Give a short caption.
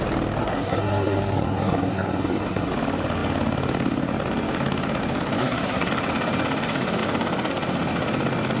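MV-22 Osprey tiltrotor taxiing, its two proprotors turning with nacelles upright. Loud, steady rotor noise runs over the high whine of its twin Rolls-Royce turboshaft engines.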